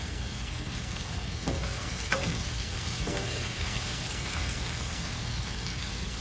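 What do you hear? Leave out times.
Sliced onions frying in hot oil in a nonstick pan: a steady sizzle while they cook toward reddish-brown.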